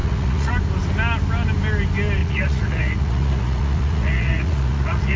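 Cabin drone of a wood-gas-fuelled pickup truck driven at highway speed, heavily loaded: a loud, steady low engine and road noise. A man's voice talks over it in two stretches.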